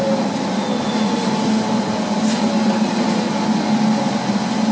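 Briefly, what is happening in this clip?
Electric tram running, heard from inside the car: a steady motor hum with faint whines that slide down in pitch and later rise again.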